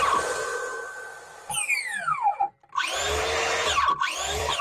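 Two cordless circular saws, a Metabo HPT 36V MultiVolt (C3607DB) and a Makita, free-spinning with no load. Their motor whine falls in pitch as the blades spin down over the first two seconds. About three seconds in, the Makita's trigger is pulled again and its motor whines, with a brief let-off about a second later. This is a side-by-side noise comparison in which the Metabo is judged the quieter saw.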